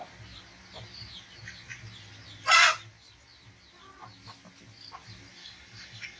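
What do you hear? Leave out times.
Chickens clucking and small birds chirping rapidly.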